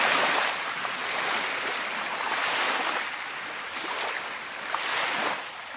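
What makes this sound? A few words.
sea waves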